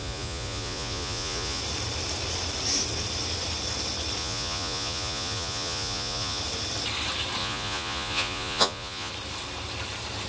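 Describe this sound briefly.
Pork frying in hot oil in a wok, a steady sizzle.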